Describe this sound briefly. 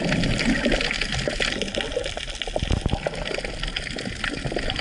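Seawater sloshing and gurgling close to the microphone.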